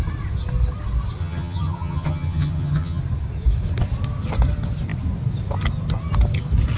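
A monkey eating watermelon: scattered wet clicks of biting and sucking at the flesh, thickest in the second half, over a low rumble, with a few faint bird chirps early on.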